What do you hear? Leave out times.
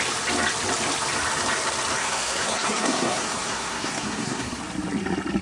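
Toilet flushing.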